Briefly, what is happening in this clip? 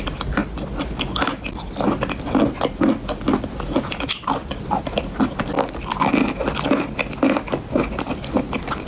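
Close-miked eating of wet chalk paste: continuous biting, chewing and crunching, with many quick clicks packed close together.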